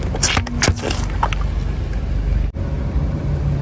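A car tyre rolls slowly over asphalt with the engine running low. About half a second and a second in come two sharp cracks, hollow plastic toy ice-cream cones splitting under the tyre, followed by a few fainter clicks.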